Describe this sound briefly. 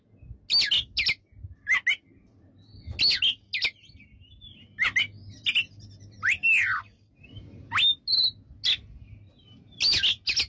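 Oriental magpie-robin (kacer) singing loudly in quick phrases of sharp chips and downward-slurred whistles, with short pauses between phrases.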